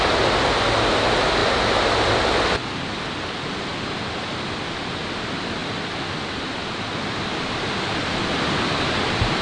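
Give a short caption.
Small, clear mountain river running shallow over rocks.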